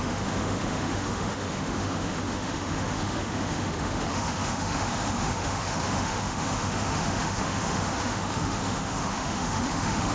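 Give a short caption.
Steady drone of an Airbus A400M Atlas's four turboprop engines heard inside the aircraft, a constant low hum under a broad rushing noise.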